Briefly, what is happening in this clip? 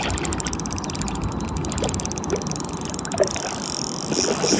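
Water splashing and trickling as a hooked trout is played and brought in at the surface, with scattered sharp clicks and knocks from the tackle.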